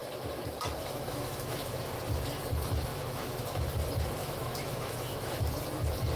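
Stir-fry vegetables sizzling in a hot wok while a spatula stirs them, a steady hiss with irregular soft low knocks from the stirring.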